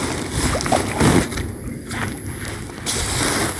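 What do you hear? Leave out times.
Wind buffeting the microphone outdoors: a rough low rumble that comes and goes in gusts, with a few faint knocks.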